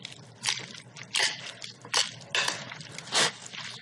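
Salad being tossed with metal tongs in a glass bowl: soft shuffling of shredded spaghetti squash, broken by several light clicks and scrapes of the tongs against the glass.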